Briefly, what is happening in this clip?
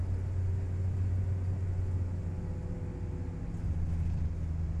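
Green minibus heard from inside the passenger cabin while travelling at over 80 km/h: a loud, steady low drone of engine and road noise.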